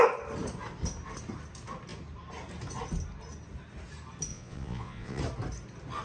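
Golden retriever whimpering and giving short yips as it fixes on a laser pointer's dot, with one loud, high cry about a third of half a second in.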